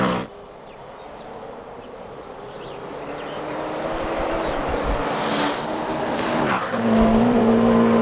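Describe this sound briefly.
BMW M3 E90 Filin Edition's V8 launching hard and accelerating at full throttle, the engine note climbing and dropping back at each gear change. Later the same engine is heard from further down the track, building again and sweeping past at high speed.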